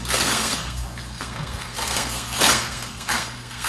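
Paper and cloth wrapping rustling and crinkling in several swells as a bundle of piano strings is unwrapped by hand.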